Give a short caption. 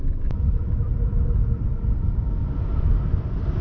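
Steady wind rumble on the microphone of a camera riding along on a mountain bike.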